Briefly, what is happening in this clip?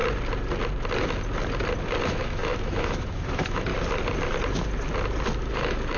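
A two-wheeler's engine running steadily while riding over a rough, stony off-road track, with constant rattling and clatter from the bumpy ride.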